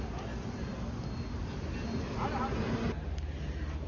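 Steady low rumble of road vehicle noise with faint voices in it. About three seconds in the sound changes abruptly and the low hum becomes stronger.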